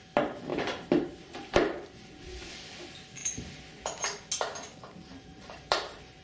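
Clicks and knocks from the parts of a salon dryer stand being handled: the support pipe seated into its wheeled base and the base shifted on the floor. A heavy thump near the end is the loudest.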